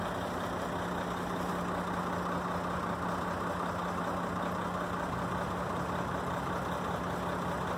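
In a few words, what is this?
truck engine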